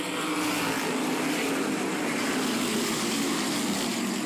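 A field of 600-horsepower modified race cars passing at speed, many engines running hard at once in a loud, dense, steady din.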